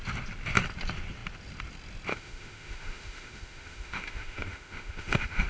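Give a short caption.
Mountain bike rolling over sandy, bumpy singletrack: a rumbling of tyres and wind on the microphone, broken by frequent irregular clicks and rattles as the bike jolts.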